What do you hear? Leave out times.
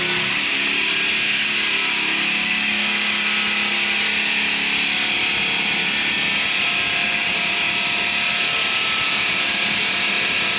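Automatic gantry saw's large circular blade cutting through a wet concrete slab: a loud, steady grinding whine with a strong high tone that holds without a break.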